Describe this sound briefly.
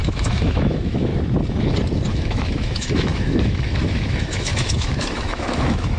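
Wind rushing over the camera microphone as a mountain bike rolls fast down a dry dirt trail, with tyres crunching on loose gravel and the bike rattling with many small knocks over the bumps.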